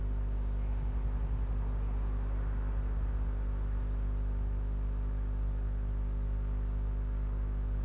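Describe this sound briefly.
Steady electrical mains hum with its stack of overtones, carried through the audio feed.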